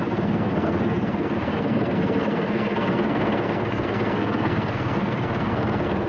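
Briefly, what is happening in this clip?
Eurocopter Puma twin-turbine helicopter flying overhead with a slung load, its rotor beating and turbines running steadily.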